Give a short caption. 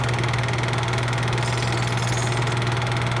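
8mm film projector running: a steady, unchanging low hum with a mechanical whir and no change in pace.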